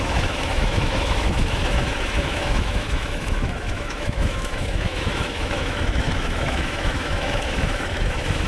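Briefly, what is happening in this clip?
Yamaha motorcycle engine running steadily while the bike is ridden along a dirt track, with wind rumbling unevenly over the microphone.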